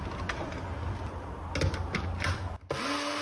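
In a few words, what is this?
blender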